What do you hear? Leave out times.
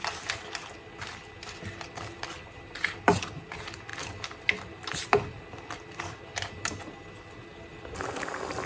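A wooden spoon stirring mantis shrimp in tomato sauce, with scattered clicks and knocks against the pan.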